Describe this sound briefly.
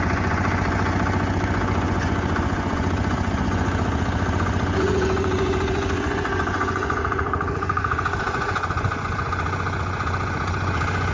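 Engine of a Taurus walk-behind tractor (motocultor) running steadily while it pulls a ridger through tilled soil, its note shifting a few times.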